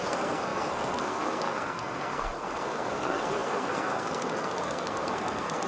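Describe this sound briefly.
Fast-flowing creek water rushing over riffles and rocks, a steady, even rush.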